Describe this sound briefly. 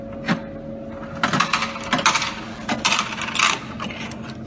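50p coins being pushed into a vending machine's coin slot and clinking down through the coin mechanism into the change tray, in irregular bursts. A steady electrical hum from the machine runs underneath.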